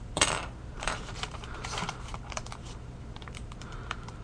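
Paper envelope crinkling as it is handled and pried open with a pen: a couple of louder crackles at the start, then a run of small ticks and rustles.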